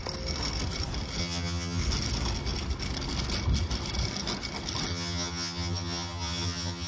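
Metal wire shopping trolley rattling as its wheels roll over rough tarmac, a steady rattle with a low rumble.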